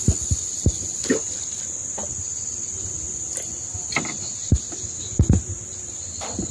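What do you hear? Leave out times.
Insects, crickets or similar, chirring in a steady high drone.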